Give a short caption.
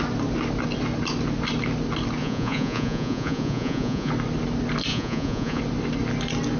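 Crunchy chewing of a piece of dairy-free chocolate bark with hazelnuts and crispy rice.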